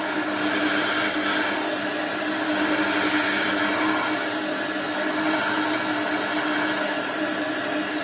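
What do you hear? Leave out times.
Electric bench disc grinder running with a steady hum while a piece of amber is held against the spinning abrasive disc to grind it into shape.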